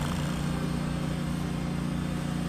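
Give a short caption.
Ventrac compact tractor mowing with a front-mounted mowing deck, its engine and blades running steadily under load.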